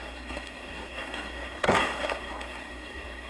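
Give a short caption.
Two horned goats butting heads.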